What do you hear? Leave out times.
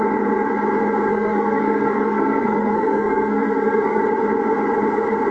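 Steady, dense drone of several sustained tones layered over a rushing hiss, unchanging throughout: a computer-processed field recording of a building's ventilation system, played as a sound-art piece.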